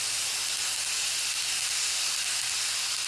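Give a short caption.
N gauge model trains running on the layout's track: a steady hissing rattle of small wheels and motors on the rails.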